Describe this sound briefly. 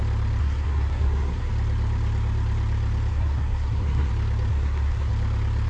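Cessna 172's piston engine and propeller idling steadily with a deep, even drone.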